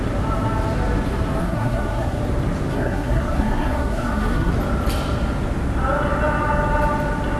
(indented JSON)
{
  "title": "Gesundbrunnencenter - Parkdeck",
  "date": "2009-03-18 20:10:00",
  "description": "18.03.2009 20:10 parking deck, closing time, tristesse, drabness ...",
  "latitude": "52.55",
  "longitude": "13.39",
  "altitude": "47",
  "timezone": "Europe/Berlin"
}